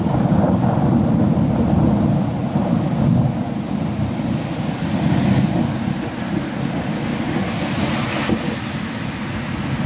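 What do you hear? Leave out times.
Thunderstorm: steady rain with thunder rumbling low and continuously, swelling at times.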